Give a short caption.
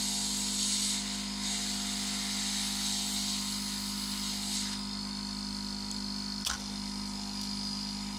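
Hot-air rework gun blowing on a circuit board to melt its solder: a steady fan hum under an airy hiss that swells and fades several times.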